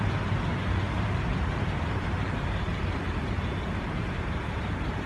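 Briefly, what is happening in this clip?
Steady low rumble of an idling motor vehicle engine with street traffic noise.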